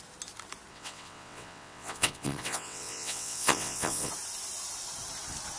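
Cab door of a 1998 Mack RD688S truck being unlatched and swung open: light clicks, then a few sharp metal clunks, the loudest about two and three and a half seconds in. From about two and a half seconds in, a steady hiss.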